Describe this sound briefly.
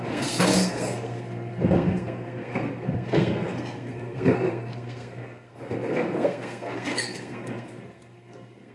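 Eating from a ceramic bowl with chopsticks: chopsticks clicking and scraping against the bowl.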